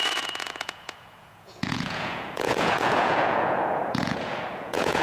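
Aerial shots from a 70-shot, 500-gram consumer firework cake. A fading whistle and a tail of small crackling pops die away, then after a short lull come four loud shell bursts, each trailing off in crackle and echo.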